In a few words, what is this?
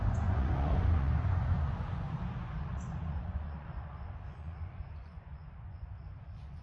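wire handling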